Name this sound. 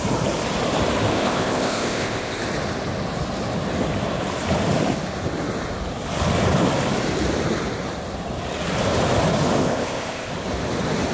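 ocean waves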